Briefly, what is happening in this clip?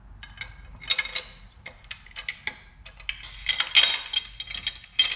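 Bolts and spacers clinking and tapping against a billet aluminum accessory bracket as it is handled and fitted by hand.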